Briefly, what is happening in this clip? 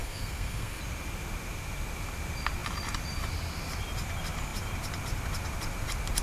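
Light clicks and taps of small metal carburettor parts being handled and fitted by hand, scattered through.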